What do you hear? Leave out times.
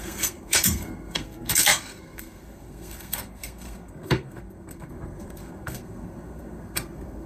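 Irregular metallic clicks and clinks of hand tools and metal parts being handled and set down.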